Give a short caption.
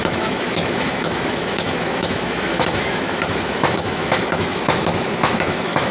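Hand forging.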